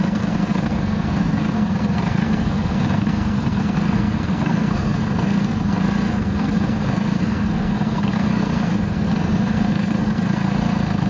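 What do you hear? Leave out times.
Racing kart engine running steadily at an even pitch, heard loud and close from a camera mounted on the kart.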